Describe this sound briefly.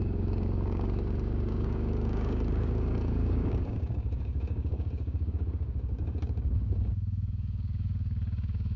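Side-by-side utility vehicle driving, its engine running steadily under wind and tyre noise.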